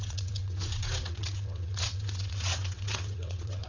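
Plastic shrink wrap being pulled off a trading card box and crumpled in the hands: a run of sharp, irregular crinkles and tearing. A steady low hum runs underneath.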